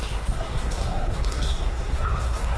When it flows less J. Basanavičiaus g., Utena, Lithuania - when it flows less
when it flows less
18 October 2018, 13:41